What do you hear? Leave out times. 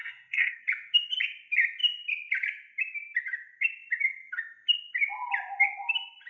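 Yellow-vented bulbul (trucukan) singing: bubbly runs of quick chattering notes.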